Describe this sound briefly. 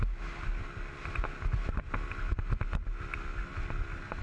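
Dirt bike engine running as the bike is ridden over sand, its pitch rising and falling with the throttle. Heard through a helmet-mounted camera, with wind buffeting and frequent knocks and rattles from the bumpy ride.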